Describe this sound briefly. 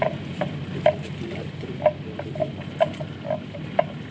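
Water buffalo grazing in shallow marsh water.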